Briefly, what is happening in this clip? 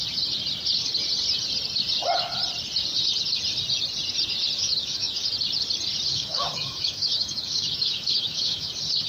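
Dense, unbroken chorus of many small birds chirping, high-pitched and steady.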